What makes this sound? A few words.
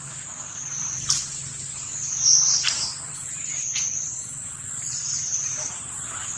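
insects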